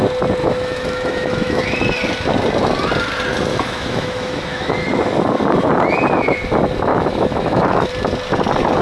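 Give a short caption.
Wind rushing over the microphone of a camera carried on a spinning swing-ride seat, coming in repeated gusts as the seat swings through the air.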